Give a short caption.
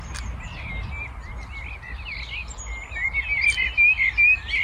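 Small birds singing and chirping in quick, twittering phrases throughout.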